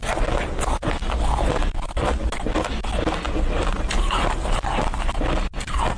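A spoon digging into and scooping up a heap of soft shaved ice: a loud, dense, crisp crunching scrape.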